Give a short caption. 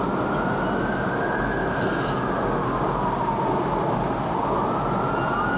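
A siren wailing.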